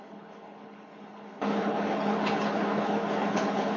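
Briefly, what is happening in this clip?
Welder tack-welding thin sheet steel.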